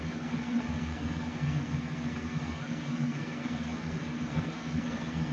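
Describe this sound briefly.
Steady low hum over an even hiss, unchanging throughout, with no distinct events.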